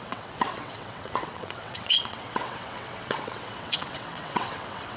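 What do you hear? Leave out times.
Tennis practice rally: a steady string of sharp pops as tennis balls are struck by rackets and bounce on a hard court.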